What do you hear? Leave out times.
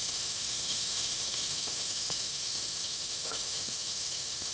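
Chicken wings sizzling as they fry in oil in a pressure cooker pot: a steady hiss, with a few sharp clicks of a metal spatula against the pot.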